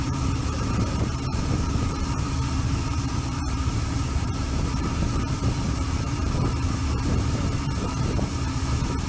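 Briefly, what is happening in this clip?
Steady low drone of a lake passenger boat's engines under way, with a constant thin high whine above it.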